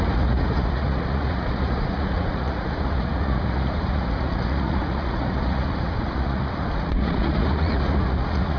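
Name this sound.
boom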